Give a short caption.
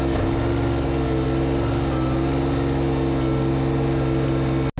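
Compact tractor engine running steadily.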